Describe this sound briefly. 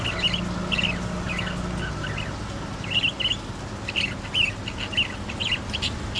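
A cage of budgerigars chirping and chattering: many short, quick chirps overlapping, over a steady low rumble.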